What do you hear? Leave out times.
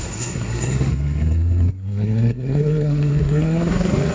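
Mercedes CLK550's 5.5-litre V8 exhaust.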